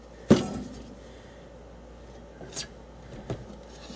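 Metal parts of an electric motor, the end bell and rotor, knocking on the workbench as they are pulled apart and set down: one sharp knock about half a second in, then two lighter clinks.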